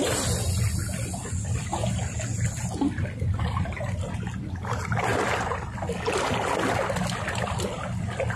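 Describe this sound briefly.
Shallow sea water lapping and trickling in small irregular splashes, over a low steady rumble.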